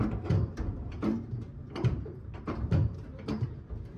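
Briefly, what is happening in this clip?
Irregular metallic clunks, knocks and scrapes as a steel convertible rocker panel assembly is raised on a floor jack and worked into place against the car body.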